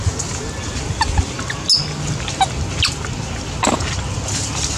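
A few short, sharp, high animal calls about a second apart, the first and loudest about two seconds in, over a faint low background.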